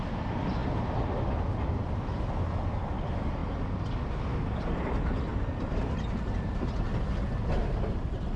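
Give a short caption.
Wind buffeting an action camera's microphone: a steady, loud rumbling noise.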